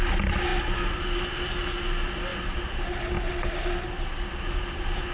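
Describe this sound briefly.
Wind rushing over an action camera's microphone in paraglider flight, with a steady faint tone underneath.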